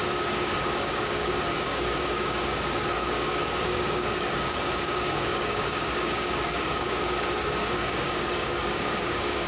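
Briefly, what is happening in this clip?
Steady machine noise: an even hiss with two constant hum tones, one mid-pitched and one higher, unchanging throughout.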